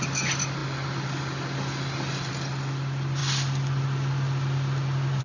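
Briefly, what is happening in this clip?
TIG welding arc on a metal intake tube.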